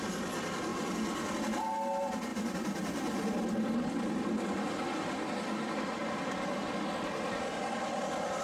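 RSH industrial steam tank locomotive working hard through a station with its train, giving a short whistle blast about one and a half seconds in, then its carriages rumbling close past.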